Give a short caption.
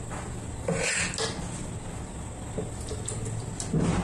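Steel spoon clinking and scraping against a steel pot while scooping soft boiled mango pieces into a mixer jar: a few separate sharp knocks.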